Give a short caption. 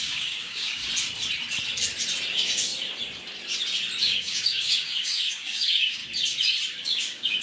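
A flock of Java finches (Java sparrows) chirping together without pause, many short high calls overlapping one another.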